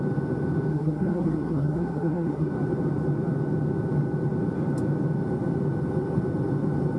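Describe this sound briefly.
Steady jet engine drone and rushing airflow inside the cabin of a Boeing 757-200 in its climb, with a steady high tone running through it.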